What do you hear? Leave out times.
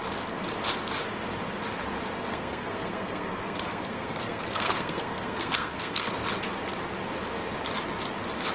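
Layers of a 5x5 Rubik's cube being turned by hand: irregular plastic clicks and clacks, now in quick runs, now single, with a few louder snaps, over a steady hiss.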